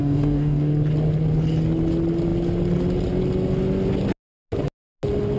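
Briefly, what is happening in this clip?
Rally car engine heard from inside the cabin, pulling hard with its note climbing slowly through each gear and dropping back at the shifts, over steady road noise.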